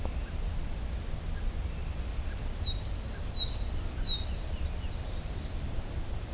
Quézac, France - Peaceful morning
After an horrible night, attacked by a dog, here is a peaceful morning in the forest, sun is awakening.